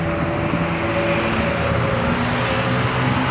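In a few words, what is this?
vehicle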